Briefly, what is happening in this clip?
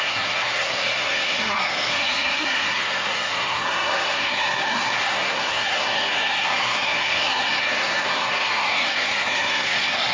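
Airwrap-style hot-air styler with a curling barrel attachment, its fan blowing steadily with a faint whine.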